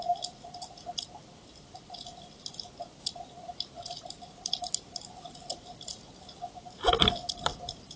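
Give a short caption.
Underwater ambience on the seabed, heard through a camera's dive housing: a steady crackle of faint clicks over a faint steady hum.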